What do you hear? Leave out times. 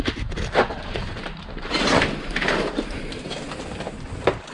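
Footsteps on loose scrap wood and rubble.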